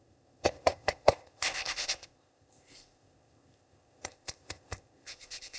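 Four sharp clicks in quick succession followed by a short scratchy rasp, the pattern heard twice.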